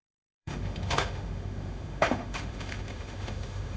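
Hands unpacking a new motorcycle battery, with scissors cutting its plastic bag: a few sharp clicks and handling noises, the two loudest about a second apart, over a steady low hum. The first half second is silent.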